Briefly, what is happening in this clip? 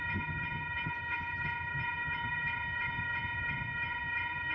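Level crossing warning bells ringing steadily over the low rumble of an approaching DL-class diesel-electric locomotive.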